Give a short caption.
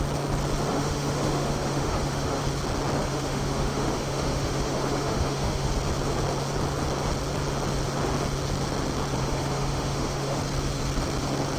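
Onboard vehicle engine running at a steady cruise, a constant low hum that holds one pitch, under heavy wind and road noise.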